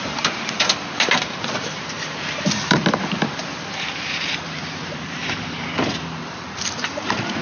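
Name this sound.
handling knocks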